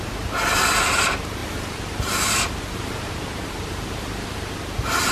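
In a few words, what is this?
marker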